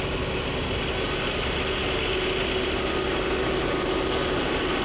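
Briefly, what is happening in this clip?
A double-stack container freight train rolls past, its steel wheels clattering on the rails.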